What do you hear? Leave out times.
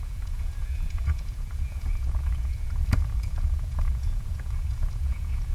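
Low rumble of a recumbent tandem bicycle rolling along a path, with wind on the microphone and a few sharp clicks.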